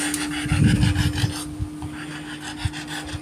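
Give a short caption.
French bulldog panting rapidly close to the microphone, in quick even breaths.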